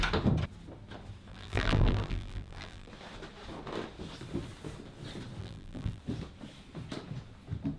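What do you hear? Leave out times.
A door being handled.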